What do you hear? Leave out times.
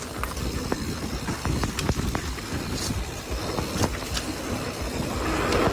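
Mountain bike riding fast down a dirt trail: a steady low rumble of tyres and air rushing past, with frequent clicks and rattles from the bike over bumps.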